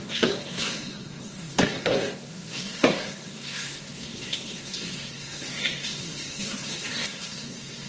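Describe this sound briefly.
Kitchen tap running into a stainless-steel sink while stalks of sawi (leafy greens) are rinsed and handled under the stream.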